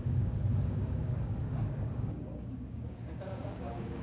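Low rumble of street traffic, with a passing vehicle fading out about two-thirds of the way through, and faint voices in the background.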